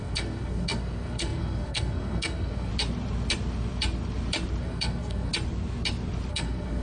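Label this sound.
clock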